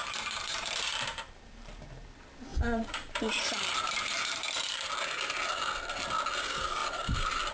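Two glass marbles rolling on a plastic marble run: clattering down the track, a sharp knock about two and a half seconds in, then a steady rolling whirr as they circle round a plastic bowl, with another knock near the end.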